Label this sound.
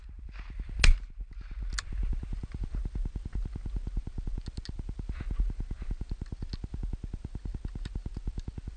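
shotgun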